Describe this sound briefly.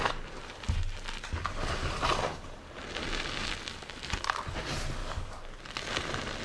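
Hands squeezing and crushing soft reformed Chalkness Monster gym chalk powder in a bowl.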